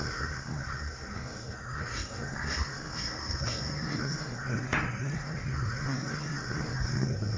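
Lit fuses of two country firecrackers (nattu vedi) hissing and spitting sparks before they go off, with a few faint crackles about one and a half to three and a half seconds in. Birds call and a steady high insect drone runs underneath.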